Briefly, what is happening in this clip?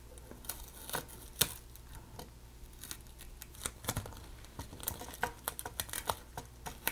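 Adhesive snap-dome membrane sheet being slowly peeled off a remote control's circuit board.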